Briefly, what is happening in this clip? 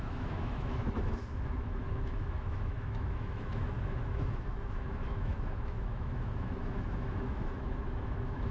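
Wind buffeting a bicycle-mounted action camera's microphone while riding through city traffic.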